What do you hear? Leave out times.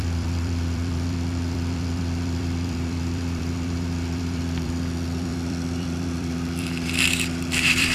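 Steady drone of a turboprop airliner's propellers and engines heard inside the cabin.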